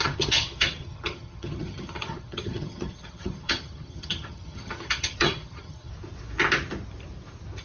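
Plastic tailgate trim clips being twisted about an eighth of a turn by hand and worked out of their holes in the steel tailgate frame: a scatter of short, sharp, irregular clicks.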